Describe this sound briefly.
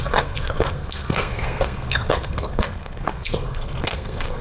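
Close-miked chewing of mouthfuls of chicken curry and rice eaten by hand, with many short wet mouth clicks throughout.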